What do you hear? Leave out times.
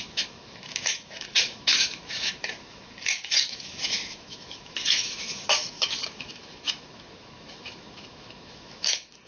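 Scissors snipping through a molded egg-carton cup, which the crafter believes is grass fibre rather than plastic: many short, irregular snips with a few brief pauses.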